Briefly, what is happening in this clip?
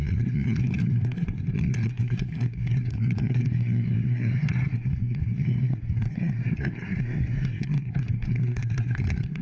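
Mountain bike riding fast over a bumpy dirt singletrack, heard through an action camera's case: a steady low wind and rolling rumble with constant rattling and knocking from the bike over the ruts.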